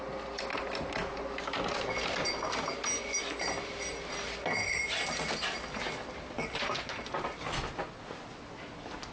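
A dog playing fetch with a ball on artificial turf and brick steps: a busy run of knocks, taps and scuffles, with a sharp knock about four seconds in and a couple of brief high squeaks.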